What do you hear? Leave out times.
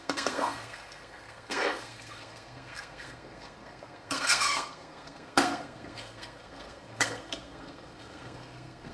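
A metal ladle stirring fish curry in an aluminium pot, scraping and knocking against the pot in irregular strokes, a few of them sharp clanks.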